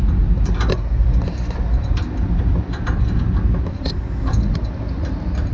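Scattered small metal clicks and clinks of fittings and tools being handled at a truck trailer's air brake chamber, over a steady low rumble.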